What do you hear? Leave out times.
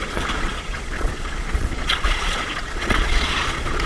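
Water splashing and lapping against a plastic sit-on-top kayak as it is paddled through choppy sea, with a few sharp splashes or knocks. A low wind rumble runs on the microphone.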